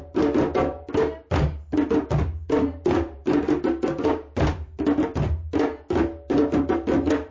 Marin, CA, USA - drumming
drumming on the dock